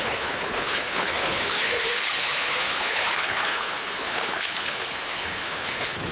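Ice hockey play on the rink: skate blades scraping and carving on the ice, heard as a steady noise with a short, sharper hiss about two seconds in.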